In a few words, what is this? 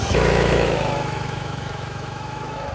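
motor scooter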